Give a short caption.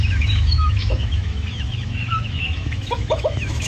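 Backyard chickens clucking, many short calls scattered throughout, over a steady low rumble.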